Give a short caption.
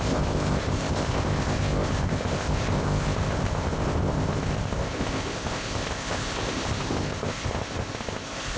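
Loud, steady rush of wind on the microphone mixed with churning water and spray from a barefoot water-skier skimming beside a towboat, with the boat's engine running underneath.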